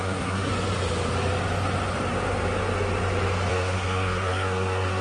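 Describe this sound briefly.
Heavy diesel engine of an earthmoving machine running steadily.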